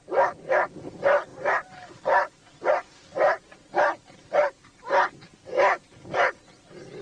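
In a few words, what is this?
dog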